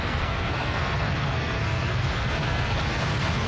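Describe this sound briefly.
Boeing 787 jet airliner rolling out on a wet runway just after touchdown: a broad jet-engine rumble mixed with the hiss of tyre spray, growing steadily louder.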